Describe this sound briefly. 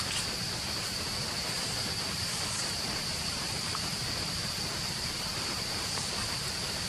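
Forest insects droning steadily at one high pitch, with a few faint short chirps now and then.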